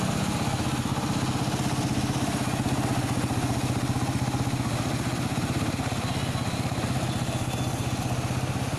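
Motorcycle engine running steadily at low speed while riding through floodwater, with a steady wash of water noise over it.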